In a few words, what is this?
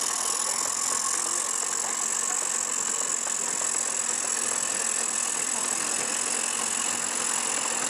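model steam locomotive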